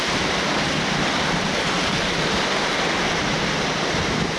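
Loud, steady wind rushing and buffeting against the microphone, a rough rumbling roar with no let-up.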